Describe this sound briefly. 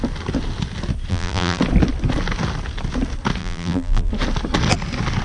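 Inline skate wheels rolling and grinding over a loose gravel road as the skater strides uphill: a steady gritty crunching with irregular crackles and small knocks.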